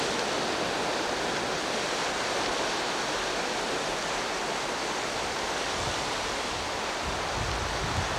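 Steady wash of ocean surf on a rocky shore, with a few low rumbles about six to eight seconds in.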